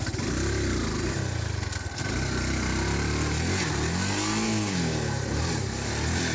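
Yamaha YTX 125's single-cylinder four-stroke engine running under a varying throttle, its speed rising and falling again and again, with one strong rev up and back down about three and a half to four and a half seconds in.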